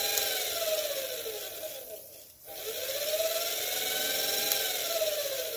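Brushed universal motor from an automatic washing machine running at low speed on a 12 V battery, turning in reverse after its brush leads were swapped. Its whine sags and rises in pitch, cuts out briefly about two and a half seconds in, then picks up again.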